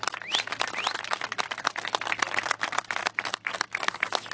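A group of people applauding, many hand claps overlapping densely and irregularly.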